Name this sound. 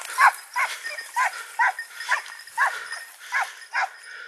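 dog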